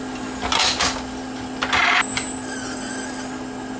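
Two sharp clicks about a second in, then a short whirring rustle near two seconds, from an opened CD player being operated: button presses and the linear-tracking pickup mechanism moving as it seeks a track.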